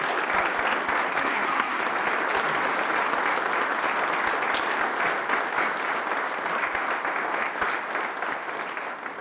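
Audience applauding steadily in a room, tapering off near the end.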